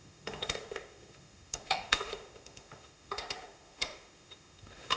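Ratchet wrench clicking in about five short bursts while tightening the knife-clamp bolts in a planer's cutterhead.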